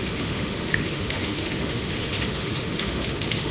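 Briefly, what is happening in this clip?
Medium-to-heavy rain falling steadily, with many separate drop hits through an even wash of rain.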